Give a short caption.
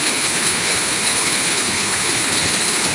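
Small waterfall pouring into a rock pool: a loud, steady rush of falling and splashing water.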